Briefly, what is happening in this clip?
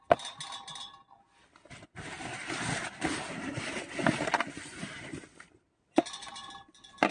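Camping gear being set down and arranged on a tent floor: irregular knocks, scrapes and clinks of metal and plastic.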